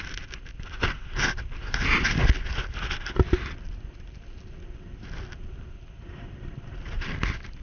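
Mountain bike riding on asphalt as picked up by a bike-mounted camera: wind on the microphone with tyre and frame rattle, rougher in the first half with a couple of knocks about three and a half seconds in, then easier.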